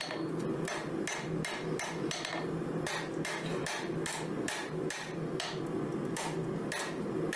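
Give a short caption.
Forging hammer striking red-hot 5160 steel on an anvil.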